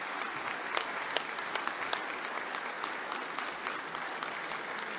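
A crowded hall of audience members applauding steadily, many hands clapping at once.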